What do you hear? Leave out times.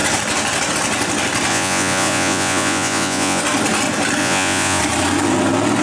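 Chevy 5.3 LS V8 (all-aluminum, 706 heads, stage 1 cam) on an engine dyno.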